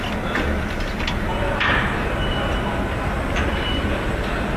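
Steady low rumble in a workshop hall, with a few light clicks and one sharp knock about two seconds in as a yellow metal lifting fixture is fitted onto a machined assembly.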